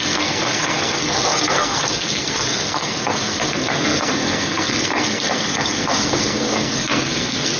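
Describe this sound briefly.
Chopped shallots sizzling in hot sesame oil in an aluminium pressure cooker, a steady hiss.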